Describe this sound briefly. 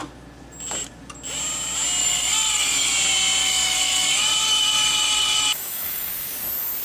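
Cordless drill spinning a Ford FE V8's oil pump through a priming tool dropped into the distributor hole, to prime the oil system before first start. After a few light clicks.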